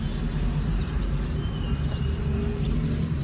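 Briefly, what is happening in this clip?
Steady low rumble of a car's engine and surrounding traffic, heard from inside the car cabin.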